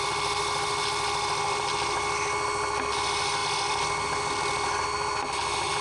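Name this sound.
drill press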